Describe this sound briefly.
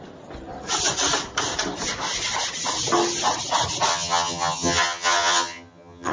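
Hand scrubbing during a refrigerator cleaning.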